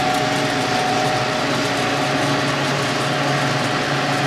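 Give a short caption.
Running refrigeration training system's compressor and fan: a steady mechanical hum with a constant whine over the rush of moving air.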